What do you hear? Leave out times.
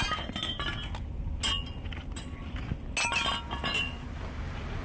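Fired bricks clinking against each other as they are handled and stacked: a dozen or so irregular sharp knocks, each with a short bright ring.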